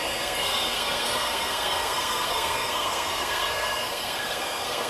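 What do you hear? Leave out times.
Electric heat gun blowing steadily. It is warming freshly laminated acrylic resin on a prosthetic socket to speed the cure.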